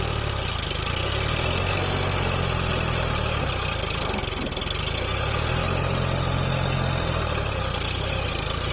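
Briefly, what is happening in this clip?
Diesel tractor engine idling with a knocking beat.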